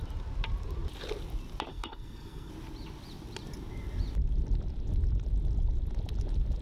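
Wind buffeting the microphone as a steady low rumble, with a few sharp clinks of a ladle against an aluminium cooking pan about a half and one and a half seconds in.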